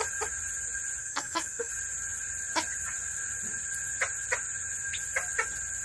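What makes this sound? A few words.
chicken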